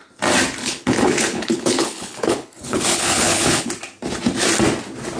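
Cardboard shipping box being ripped open by hand: a string of separate tearing and crinkling rips with short pauses between them, the sharpest and loudest near the end.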